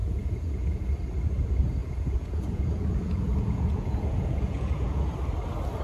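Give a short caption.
Low, unsteady rumble of wind buffeting the microphone.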